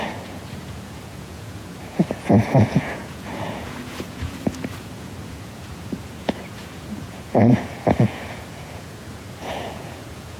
Sound effects > Animals
Senior Chihuahua Dreaming and Snoring
My senior chihuahua dreaming, snoring and twitching on the sofa. Closely recorded.